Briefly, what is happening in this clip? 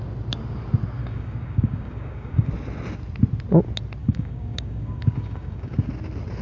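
A handheld lighter clicking several times as it is struck to light a smoke flare's fuse, amid soft irregular knocks and rustling of handling on dirt.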